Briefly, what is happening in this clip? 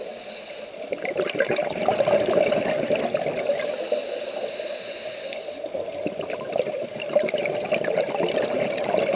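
Scuba diver breathing through a regulator, heard through a camera's underwater housing: a high hiss on each breath in.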